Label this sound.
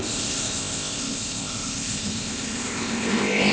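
traffic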